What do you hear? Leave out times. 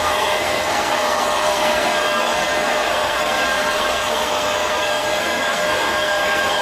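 Heat gun blowing steadily over window tint film to heat-shrink it onto the rear glass: an even rushing hiss with a faint steady whine.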